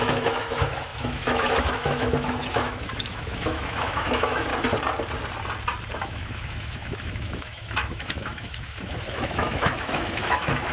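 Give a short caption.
Shantui DH17C2 crawler bulldozer working under load: its diesel engine drones steadily while the steel tracks clank and the blade grinds through loose stone.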